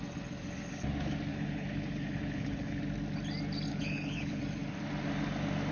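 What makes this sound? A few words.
vehicle engine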